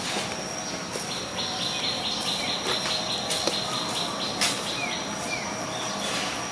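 Outdoor ambience of birds chirping over a steady high-pitched insect whine, with a fast trill from about a second and a half to three and a half seconds in and a few short falling chirps. A couple of sharp clicks stand out near the middle.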